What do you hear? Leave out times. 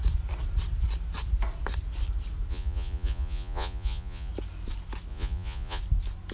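Wooden spoon stirring and scraping chili marinade in a coconut-shell bowl, with many sharp clicks of spoon against shell over a low rumble.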